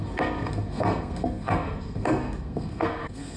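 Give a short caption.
An ice-cream churn set in ice and salt is worked by hand.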